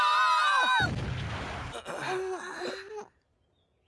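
An anime boy's voice yelling as he falls, broken off about a second in by a low thud, then a short vocal cry.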